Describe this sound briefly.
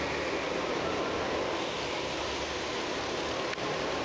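Several go-kart engines running as karts lap an indoor track, a steady dense din.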